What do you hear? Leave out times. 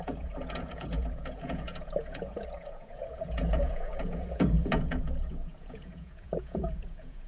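Underwater sound in a swimming pool, muffled as heard through a submerged camera housing: uneven swells of rushing, gurgling bubbles from scuba divers, with many scattered sharp clicks and knocks.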